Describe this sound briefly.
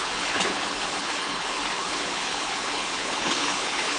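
Steam locomotive No 40 close by, with a loud, steady hiss of steam.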